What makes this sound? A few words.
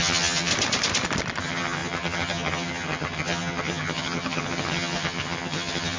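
machine gun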